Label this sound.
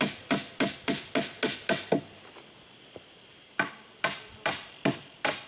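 hammer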